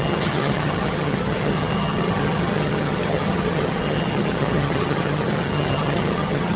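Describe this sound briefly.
Interior of a 2009 New Flyer DE40LF diesel-electric hybrid transit bus underway.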